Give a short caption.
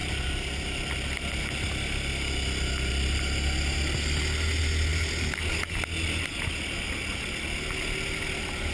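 Ice go-kart engine running under throttle on a lap, its pitch slowly rising and falling through the straights and corners, with scattered clicks and knocks from the kart over the rutted ice.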